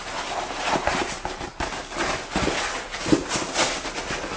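Handling noise from a foam turkey decoy being turned over and opened out in the hands: irregular rustles and soft knocks.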